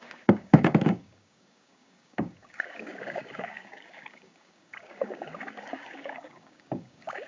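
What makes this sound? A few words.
canoe paddle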